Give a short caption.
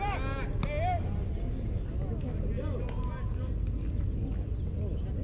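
Voices calling out now and then across a baseball field, over a steady low rumble.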